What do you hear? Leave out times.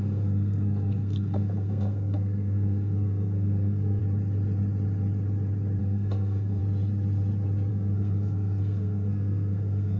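Electric pottery wheel running with a steady low hum from its motor as it spins, with a few faint clicks on top.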